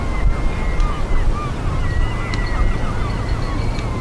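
Seabirds calling in a string of short, quick notes, over a low background rumble.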